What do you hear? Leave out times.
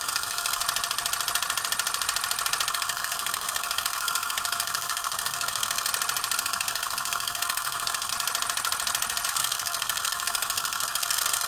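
Film projector running.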